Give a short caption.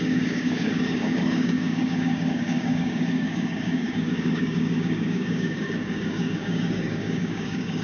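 Ford 302 (5.0 L) V8 with an aftermarket cam, headers and Flowmaster exhaust, idling steadily. It grows gradually louder as the tailpipe comes closer.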